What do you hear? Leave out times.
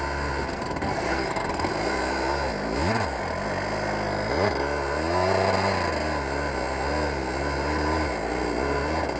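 Racing kart engine heard from on board the kart, revving up and down over and over as the driver accelerates and lifts off through the turns.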